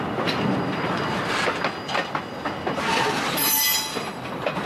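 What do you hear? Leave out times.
Electric interurban train running over rail joints and switches: a steady rumble with irregular wheel clicks.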